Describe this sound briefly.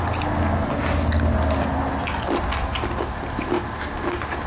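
People chewing and biting into crispy fried chicken.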